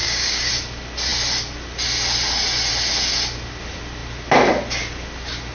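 Aerosol spray can hissing in three short bursts and then one longer burst, directed at a metal motorcycle part. About four and a half seconds in comes a single sharp knock.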